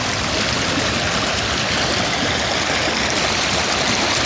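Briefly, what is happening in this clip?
Water pouring in a smooth sheet over a low weir and churning into white water below: a steady, even rush with no breaks.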